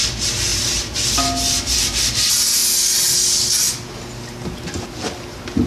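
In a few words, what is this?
hammer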